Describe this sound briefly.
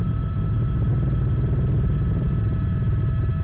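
A loud, steady, engine-like rumble under a constant high whine whose pitch stays the same throughout, with no rising or falling revs.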